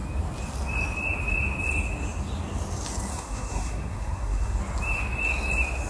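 Outdoor ambience: two high, steady-pitched trills, each about a second long, one about half a second in and one about four and a half seconds in, over a low rumble.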